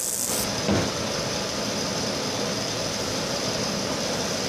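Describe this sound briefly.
A row of flat radiant gas burners and their air blower running with a steady rushing hiss.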